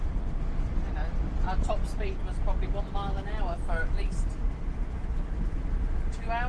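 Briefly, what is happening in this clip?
Steady low road and engine rumble inside a motorhome cab while driving, with voices talking over it at times.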